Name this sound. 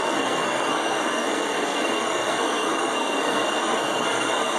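air blower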